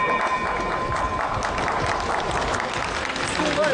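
The ringing tone of a boxing-ring bell, which fits the end of a round, fades out in the first second and a half. Arena crowd noise with scattered clapping runs under it.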